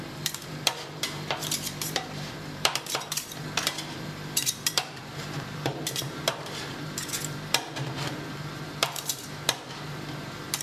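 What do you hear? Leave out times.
Two metal spatulas chopping, scraping and tapping ice cream on the steel cold plate of a rolled-ice-cream pan: a rapid, irregular clatter of sharp metal clicks and scrapes over a steady low hum.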